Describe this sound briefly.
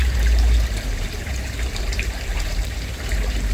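Steady trickle of water flowing in a koi pond.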